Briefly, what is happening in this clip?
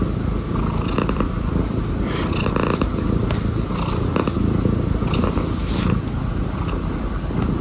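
Long-haired black-and-white cat purring steadily, a low continuous rumble, as it is stroked on the head, with faint rustles now and then.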